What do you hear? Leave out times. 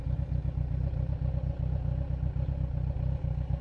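Motorcycle engine idling steadily while stopped, a low, even drone.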